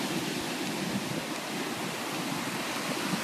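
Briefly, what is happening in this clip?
Waves breaking on a sandy beach in a steady wash of surf from a rough, churned-up sea.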